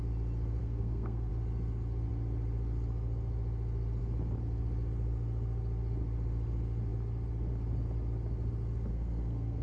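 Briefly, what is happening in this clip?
Fishing boat's engine running steadily, an even, loud rumble, with a few faint knocks over it.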